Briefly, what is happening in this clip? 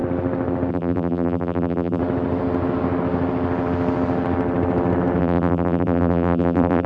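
Helicopter in flight.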